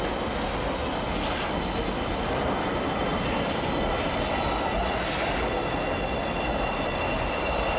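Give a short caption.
Empty covered hopper wagons of a freight train rolling past close by: steady rumble and clatter of steel wheels on the rails.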